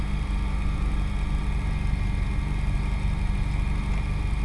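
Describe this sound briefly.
Light aircraft's piston engine running steadily at low power while taxiing, heard from inside the cabin as a continuous low drone.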